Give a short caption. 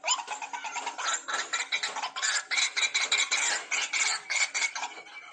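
White-breasted waterhen (ruak-ruak) calling.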